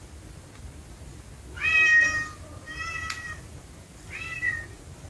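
A domestic cat meowing three times, short calls about a second apart, the first the loudest and the last faint. A sharp click cuts across the second meow.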